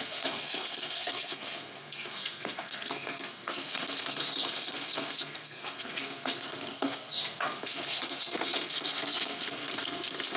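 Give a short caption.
Spoon stirring and scraping melting chocolate and butter in a stainless-steel bowl over a double boiler.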